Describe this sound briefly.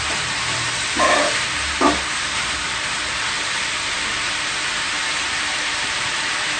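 Grated beetroot and onion frying with a steady sizzle in a nonstick kadai, stirred with a steel spoon that scrapes and knocks against the pan every so often.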